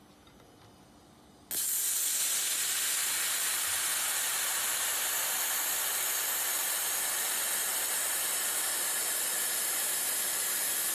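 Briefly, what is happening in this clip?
Handheld 1000 W fiber laser welder welding 5 mm stainless steel.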